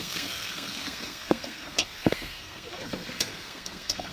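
Food sizzling in a metal pan as a metal spatula stirs and scrapes it, with sharp clinks of the spatula against the pan from about one and a half seconds in. The sizzle fades gradually, and the pan rings briefly twice.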